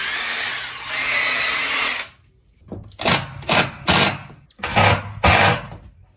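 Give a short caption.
Cordless drill running into a wooden 2x2 board.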